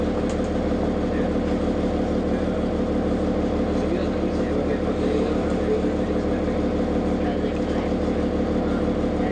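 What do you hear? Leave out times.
Inside a 2009 New Flyer D40LFR city bus, its Cummins ISL diesel engine idling with a steady low hum while the bus stands still.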